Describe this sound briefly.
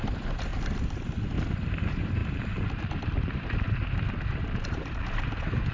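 Wind buffeting the microphone of a handlebar-mounted camera while a Trek 1120 bicycle rolls steadily over a gravel trail, with tyre crunch and rumble from the loose stones.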